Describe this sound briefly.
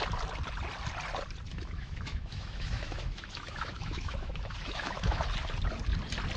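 Hands splashing and squelching through shallow muddy water, in an irregular run of wet slaps and sloshes. A steady low wind rumble on the microphone runs under it.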